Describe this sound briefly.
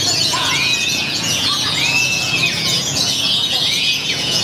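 Many caged songbirds singing at once, oriental magpie-robins among them: a dense, unbroken chorus of quick chirps and trills.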